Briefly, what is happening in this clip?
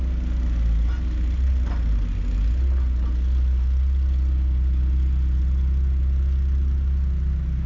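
Dump truck's engine running steadily, with a few knocks and clatters.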